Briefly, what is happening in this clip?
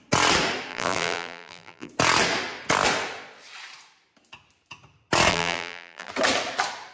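Pneumatic air chisel firing in about a dozen short, loud bursts against a metal skid plate, each one shearing off a factory rivet so the riveted belly skid plate can be removed; each burst trails off quickly before the next.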